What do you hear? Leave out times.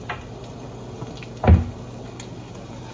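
Eggs frying in a nonstick skillet with a faint sizzle, while a silicone spatula now and then knocks and scrapes against the pan.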